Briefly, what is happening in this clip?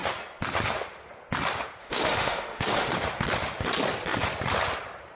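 A shotgun fired rapidly in an IPSC stage run.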